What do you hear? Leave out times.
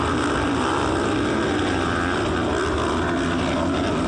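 A pack of motocross bikes running together at high revs, many engines blending into one steady drone.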